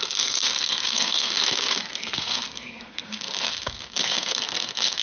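White wrapping around a rolled diamond painting canvas rustling and crackling as hands peel it open at its sticker seal. It eases off a little past halfway and picks up again about four seconds in.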